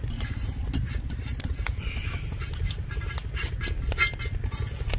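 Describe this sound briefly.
Hands patting and pressing wet masala paste onto a raw fish lying on paper, and scooping it from a steel bowl. The result is an irregular string of short wet pats and taps over a steady low rumble.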